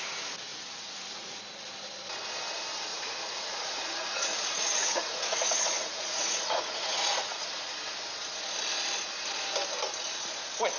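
Pillar drill at work in a metal workshop: a steady scraping, rasping noise with a few sharp metallic clicks, the first about six and a half seconds in and two more a few seconds later.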